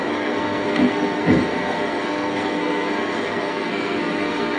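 Water being poured steadily into a pot of meat pieces, over a steady hum.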